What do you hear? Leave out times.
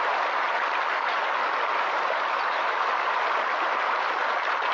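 Shallow rocky stream running over stones in small rapids: a steady rush and splash of flowing water.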